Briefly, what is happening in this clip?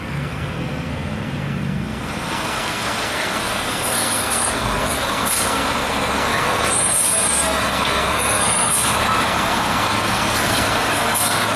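Mack garbage truck running and working: steady engine noise with a few short high squeals.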